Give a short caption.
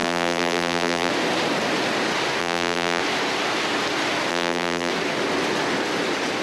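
Heavy rain falling steadily, a dense, even downpour with no let-up.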